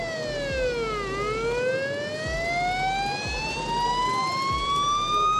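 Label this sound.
siren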